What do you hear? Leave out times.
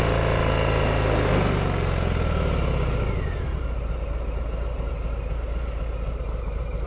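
Harley-Davidson V-twin engine running under way and accelerating.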